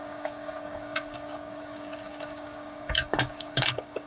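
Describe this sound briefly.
Scattered small clicks and taps of craft things handled on a tabletop during hand-sewing, over a steady electrical hum.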